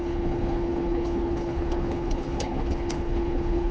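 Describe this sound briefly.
Rolls-Royce tyre creeping over small objects on paving.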